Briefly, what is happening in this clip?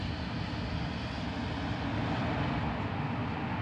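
Jet engines of English Electric Lightning fighters taking off and flying past.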